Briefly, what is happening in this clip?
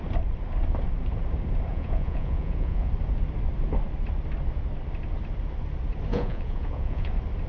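4x4 vehicle driving slowly over a rough dirt trail: a steady low engine and drivetrain rumble with tyres crunching over dirt and stones, and scattered small knocks and rattles.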